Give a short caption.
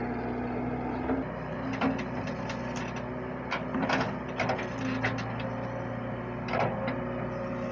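Wheeled excavator's diesel engine running steadily while it digs, its note shifting as the hydraulics take load.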